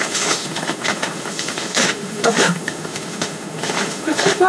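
Yellow padded paper envelope being torn open and handled: an irregular run of crinkles and small tearing clicks, with one loud sharp crackle about two seconds in.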